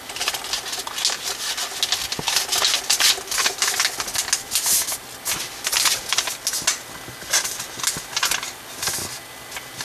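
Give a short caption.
Thin square colored origami paper rustling and crinkling as it is folded and creased by hand, with many quick crisp clicks and snaps as the folds are pressed.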